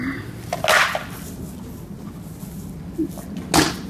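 Two sharp cracks of rattan sword blows landing during armoured sparring, about a second in and again near the end, the first with a short ringing tail.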